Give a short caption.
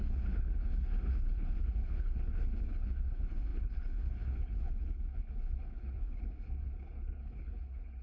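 Mercury 115 Pro XS outboard motor running steadily at speed on a RIB under way, with heavy wind buffeting on the microphone. The owner considers the engine under-propped on a 21-pitch prop.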